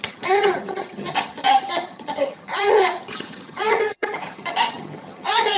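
A baby laughing in short, high-pitched bursts of giggles, about six of them, each arcing up and down in pitch.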